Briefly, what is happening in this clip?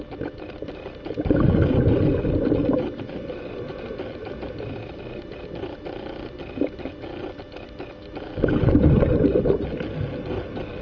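Scuba breathing heard underwater.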